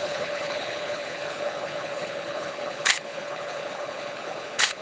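Two sharp camera shutter clicks, about three seconds in and again near the end, over a steady rushing noise.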